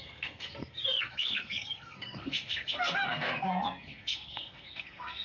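Aviary full of small parrots, lovebirds and budgerigars, chattering: many short, high chirps and squawks overlap throughout, with a louder, lower call about two and a half seconds in.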